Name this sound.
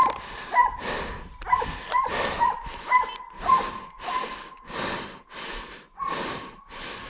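breathing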